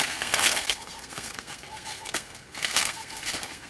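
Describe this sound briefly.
Maize leaves and stalks rustling and swishing in irregular bursts as someone pushes through a tall corn crop. Behind it a bird repeats a short, thin note in quick runs.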